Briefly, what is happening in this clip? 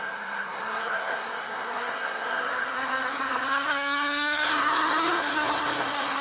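Yamaha R6 inline-four sport bike engine heard from on board at track speed, with wind rushing over the microphone.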